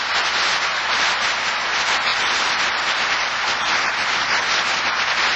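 A large audience applauding, a dense, steady clapping that is louder than the speech before it.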